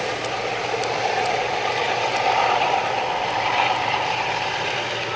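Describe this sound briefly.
Banking diesel locomotives working hard under load as they push a loaded grain train up a grade, a steady engine drone that slowly fades as they draw away.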